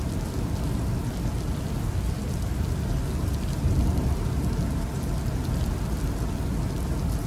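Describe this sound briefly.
Rain striking a moving car's windshield and roof, heard from inside the cabin, over a steady deep rumble.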